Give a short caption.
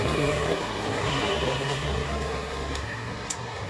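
A motor vehicle passing by.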